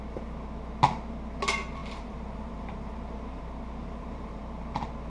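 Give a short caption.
A small round metal tin being opened and its lid set down.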